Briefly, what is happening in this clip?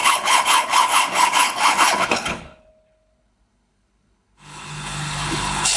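Hand hacksaw cutting metal stock clamped in a vise.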